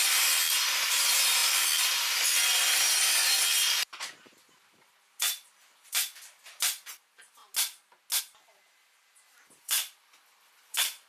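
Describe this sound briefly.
Table saw cutting through a wooden board.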